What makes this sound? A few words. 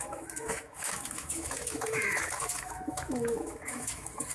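pigeon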